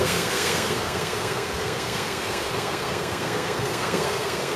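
Rough sea waves and strong wind, a steady rushing noise with gusts buffeting the microphone; the swell is raised by a typhoon's outer circulation.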